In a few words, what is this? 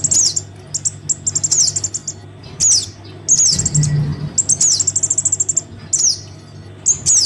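bird chicks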